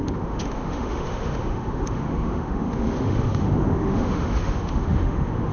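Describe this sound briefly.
Wind buffeting an outdoor microphone.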